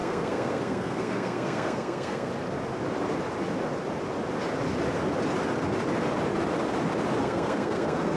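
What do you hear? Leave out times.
Rushing, splashing water of spray and wake, with wind buffeting the microphone.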